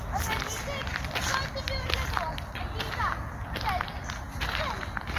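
Voices of people talking in the background, with footsteps and occasional clicks, over a steady low rumble.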